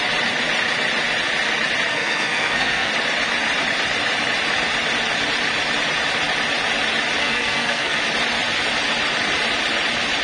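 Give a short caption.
Band sawmill running, its blade cutting lengthwise through a large log of Javanese red wood (kayu merah jawa): a steady, even hiss of blade and wood.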